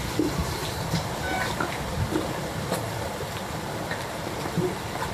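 Steady rumbling outdoor background noise, with a few faint clicks scattered through it.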